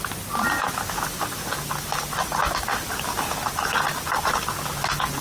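Small plastic toys being handled: irregular light clicks and taps, sometimes several in quick succession.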